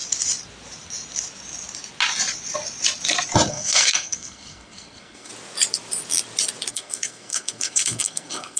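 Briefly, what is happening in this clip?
A sheet of paper being folded and creased by hand: irregular crisp rustles, slides and snaps of the paper as fingers run along the folds.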